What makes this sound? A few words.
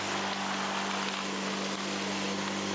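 fire pump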